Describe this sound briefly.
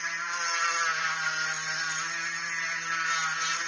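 Cordless Dremel rotary tool grinding metal chassis plate to lengthen the motor-mount screw holes. In loud passes the motor whine drops in pitch under load with a gritty grinding hiss.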